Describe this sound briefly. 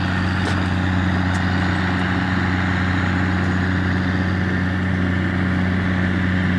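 Vehicle engine idling steadily, with a hiss over it.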